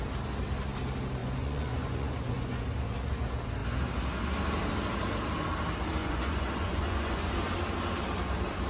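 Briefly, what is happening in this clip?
MSRTC bus's diesel engine running under way, heard from inside the driver's cabin: a loud, steady low rumble with engine hum and road noise.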